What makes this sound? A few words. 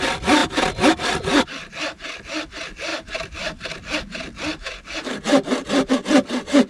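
hand saw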